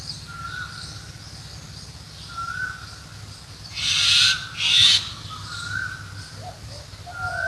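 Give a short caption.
Birds calling in a tree: loud, harsh, scratchy calls in short clusters, several runs of two to four, with soft short falling notes and brief higher notes repeated in the gaps between them.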